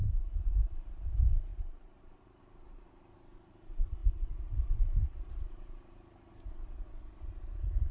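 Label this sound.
wind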